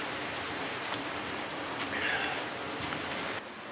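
Steady rushing hiss of running water, with a few faint rustles and clicks of footsteps on wet moss and leaf litter; the hiss drops off sharply near the end.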